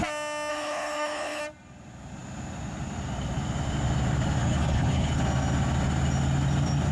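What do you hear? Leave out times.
LDH 125 diesel-hydraulic locomotive approaching with a passenger train.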